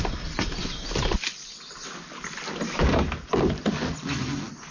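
Footsteps on a forest trail for about a second and a half. After a short quieter stretch, a few knocks and heavy thumps come about three seconds in, the loudest a sharp hit half a second later, as a canoe is swung down off a carrier's shoulders. Faint birds chirp.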